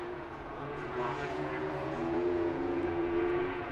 british motorcycle grand prix 2022 ... moto grand prix free practice one ... zoom h4n pro integral mics ... on mini tripod ...
West Northamptonshire, England, United Kingdom, 5 August 2022